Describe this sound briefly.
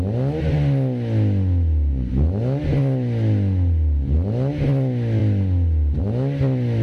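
Honda Civic FD four-cylinder engine revved in repeated blips through an axle-back exhaust with the resonator deleted and an HKS matte black muffler.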